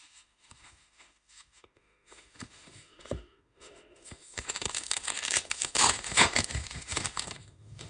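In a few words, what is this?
card pack wrapper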